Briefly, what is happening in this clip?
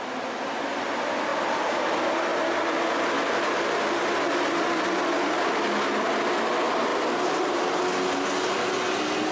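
Passenger train hauled by a PKP EP07 electric locomotive running past along the platform.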